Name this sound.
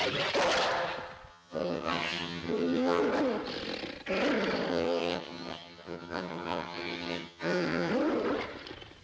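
dog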